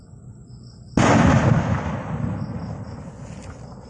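A kwitis (Filipino skyrocket) bursts in the air with a single loud bang about a second in, and its echo fades away over the next two seconds.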